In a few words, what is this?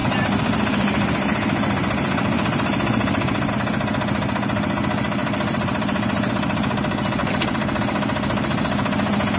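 truck engine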